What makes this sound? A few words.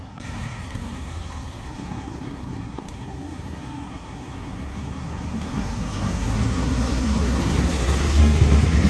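minibus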